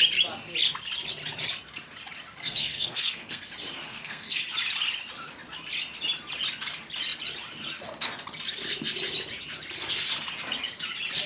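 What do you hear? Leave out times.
A flock of budgerigars chattering without a break: fast, overlapping warbles, chirps and squawks.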